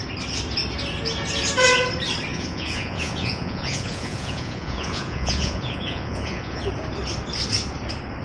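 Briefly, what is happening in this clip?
Small birds chirping and tweeting over and over in short, high chirps.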